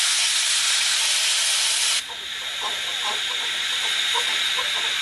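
Steam hissing from the vertical boiler of a small wood-fired steam rail car: a loud hiss that cuts off suddenly about two seconds in, followed by a softer, steady hiss.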